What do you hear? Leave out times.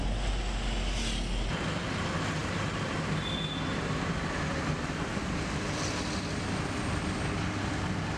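Force Traveller ambulance on the move: steady engine and road noise heard from inside the cab.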